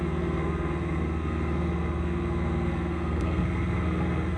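Engine and propeller of a single-engine high-wing light airplane in level flight, heard inside the cabin as a steady drone.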